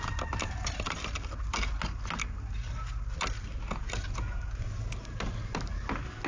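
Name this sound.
knocking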